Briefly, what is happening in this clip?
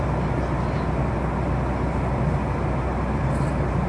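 Steady cabin noise inside a Boeing 737 MAX 8-200 in cruise: the low drone of its CFM LEAP-1B engines under an even rush of air along the fuselage.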